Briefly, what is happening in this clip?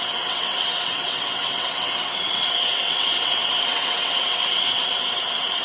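Handheld hair dryer blowing on a kitten's fur.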